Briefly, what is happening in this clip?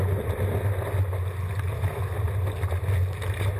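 Water rushing and splashing along a stand-up paddleboard as it rides a small wave, heard through a camera mounted on the board, with a steady low rumble throughout.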